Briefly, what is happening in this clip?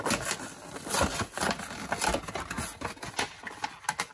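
Toy car packaging being opened and handled by hand: a run of irregular sharp clicks and crackles.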